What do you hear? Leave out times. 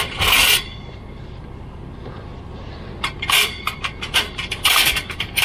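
Irregular metallic clicks, clinks and scrapes from handling a cordless drill and a steel hose clamp against a chrome wire shelf, coming in scattered bursts. The drill's motor is not running.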